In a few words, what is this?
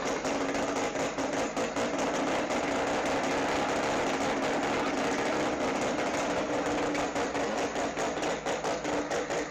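race car engine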